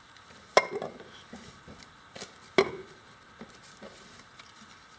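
Groceries being unpacked from a cloth sack: two sharp knocks, about two seconds apart, as containers of tomato sauce are set down, with a few softer clicks and rustling between them.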